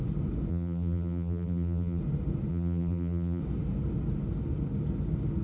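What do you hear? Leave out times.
Airbus A319 jet airliner on the ground before takeoff, heard from inside the cabin.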